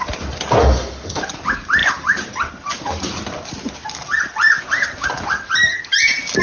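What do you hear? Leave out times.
Young Dalmatian puppies, about three weeks old, whimpering and squeaking in a quick run of short high cries.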